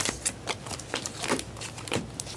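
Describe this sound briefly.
2023-24 Panini Prizm basketball cards being slid one by one off a stack held in the hands: soft, irregular clicks and swishes of card stock.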